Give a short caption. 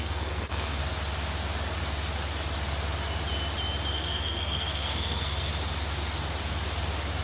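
Insects chirring in a steady high-pitched drone, with a few faint short chirps over it.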